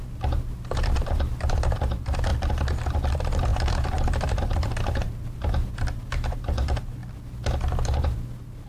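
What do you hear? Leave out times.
Stock HHKB Hybrid Type-S keyboard being typed on steadily, its silenced Topre key switches giving soft, muffled keystrokes.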